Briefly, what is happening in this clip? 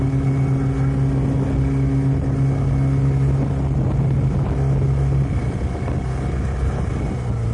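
Deep ship's horn of a large tanker sounding two long, steady, low blasts.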